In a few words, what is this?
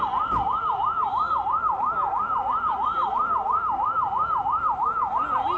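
siren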